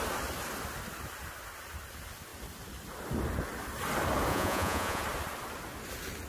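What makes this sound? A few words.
ocean waves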